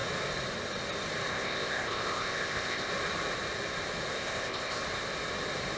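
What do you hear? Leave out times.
Steady flight-deck noise of a Boeing 737 taxiing: an even rush of air, fan and engine noise with a few faint steady whines.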